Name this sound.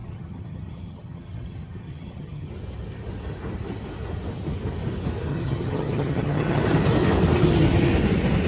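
freight train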